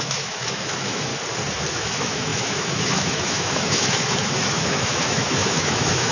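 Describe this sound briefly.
Steady rushing of fast-flowing water from a river or waterfall ahead, getting gradually a little louder.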